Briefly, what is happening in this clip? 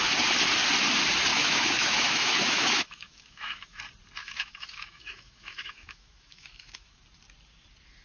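Heavy stream of water gushing from an irrigation pipe into a concrete tank and splashing over rocks.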